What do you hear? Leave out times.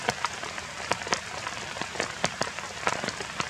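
Steady rain falling on bamboo and broad leaves: an even hiss with many separate sharp drop taps throughout.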